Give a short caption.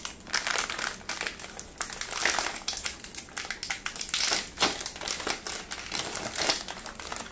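Plastic biscuit wrapper crinkling and crackling as hands squeeze, twist and open a packet of Parle Hide & Seek chocolate chip cookies.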